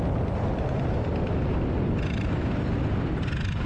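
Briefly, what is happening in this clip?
Go-kart engine running at racing speed, its pitch rising and falling as it is driven through corners, under a steady rushing noise of wind on the microphone.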